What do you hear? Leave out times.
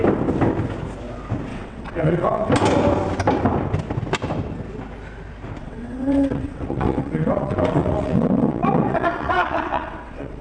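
A man's voice in bursts with short pauses between, some of it pitched and wavering.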